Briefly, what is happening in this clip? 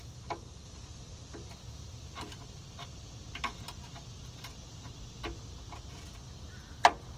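Scattered metallic clicks and clinks of an adjustable wrench working the drain fitting at the bottom of a hydraulic fluid tank.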